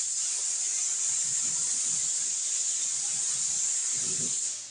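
Gravity-feed air spray gun with a 1.7 nozzle hissing steadily as it atomises filler primer onto a car hood, cutting off near the end when the trigger is released.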